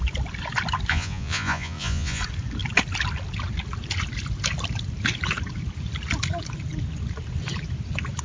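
Hands groping and sloshing in shallow muddy water, making many small irregular splashes and wet clicks over a steady low rumble.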